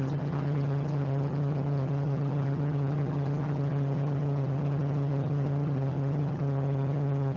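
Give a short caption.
Light helicopter's engine and rotors heard from inside the cockpit: a loud, steady drone with a strong low hum that holds unchanged throughout.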